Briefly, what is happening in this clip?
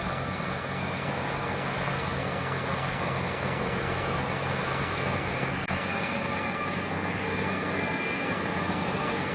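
John Deere 8RT track tractor's engine running steadily under load while pulling front and rear ploughs through the soil.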